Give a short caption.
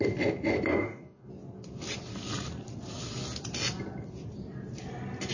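Stone pestle (ulekan) knocking and pressing against a stone mortar (cobek) as fried tofu is crushed into chili sambal, with light clicks of metal tongs and kitchen scissors.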